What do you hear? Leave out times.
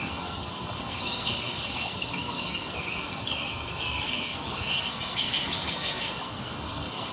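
Distant wild birds chirping and calling over a steady outdoor background hiss.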